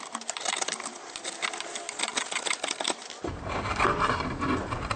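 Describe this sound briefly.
Hand gouge paring a laminated cedar paddle blade.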